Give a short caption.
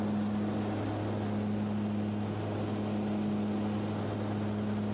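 Propeller aircraft engines droning steadily, heard inside the cabin: a deep, even hum with a slow pulsing beat.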